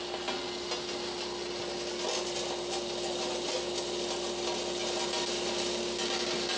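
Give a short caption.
Large tandem double-drum road roller's diesel engine running at a steady pitch as the machine rolls closer, growing steadily louder, over a gritty hiss of gravel under its steel drums as it compacts the runway's gravel base.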